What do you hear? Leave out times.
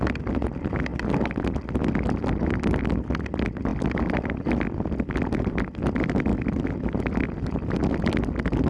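Wind buffeting the microphone, with a constant stream of small knocks and rattles throughout.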